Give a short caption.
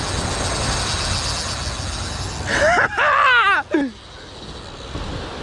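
Wind buffeting the microphone over breaking surf, a steady rushing noise with low rumble.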